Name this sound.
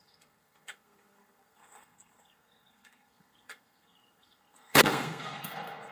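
rifle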